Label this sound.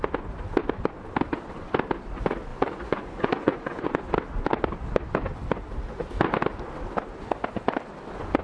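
fireworks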